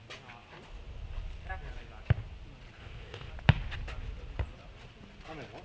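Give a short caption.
A futnet ball being kicked and bouncing on a dirt court during a rally: about six sharp thuds at uneven intervals.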